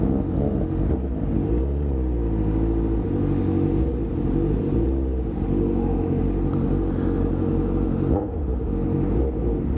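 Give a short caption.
Honda Hornet 600 motorcycle's inline-four engine running at low, fairly steady revs as the bike rolls along slowly.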